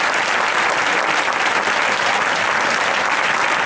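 An audience applauding, a dense, steady clapping from a large crowd.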